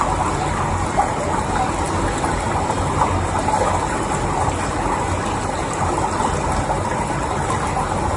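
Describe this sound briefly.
A steady rushing noise, strongest in the midrange, with a fine crackle through it.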